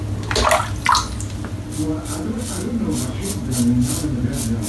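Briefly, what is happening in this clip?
Karve Christopher Bradley safety razor with a vintage Gillette Super Stainless blade scraping through lathered stubble on the chin and neck, in runs of quick crackling strokes.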